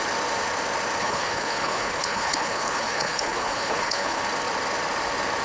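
Steady faint hiss with a few light, scattered ticks from about one and a half seconds in: a stylus tapping on a drawing tablet while handwriting.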